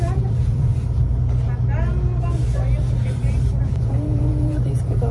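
Steady low hum of a store's air-handling and background, with faint voices of other shoppers over it.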